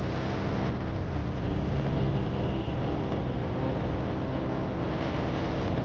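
A steady, low engine rumble with a hum, unbroken throughout.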